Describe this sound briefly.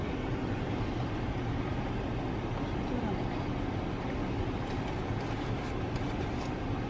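Steady low noise of a car idling, heard from inside the cabin.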